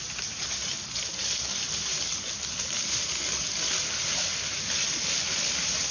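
Steady forest background: a high, even insect drone over a low rumble, with small scratchy ticks throughout.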